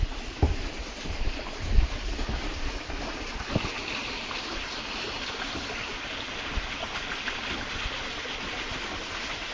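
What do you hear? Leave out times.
Small mountain stream cascading over rocks.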